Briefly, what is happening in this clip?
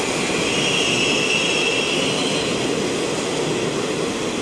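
81-760/761 Oka metro train pulling out of the station and gathering speed, with a steady rumble of wheels on rail. Over it.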